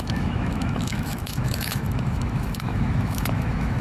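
Obsidian flakes snapping off under a deer antler tine during pressure flaking: several sharp clicks at irregular intervals, over a steady low rumble in the background.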